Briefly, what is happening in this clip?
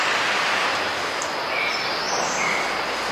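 Forest ambience: a steady hiss with faint, scattered short chirps of birds.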